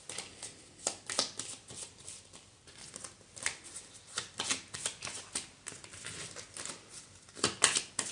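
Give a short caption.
Tarot cards being shuffled by hand, heard as a long run of quick, soft clicks and rustles.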